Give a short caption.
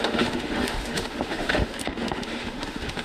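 Mountain bike riding fast over a rough trail: wind rushing over the microphone and the bike rattling.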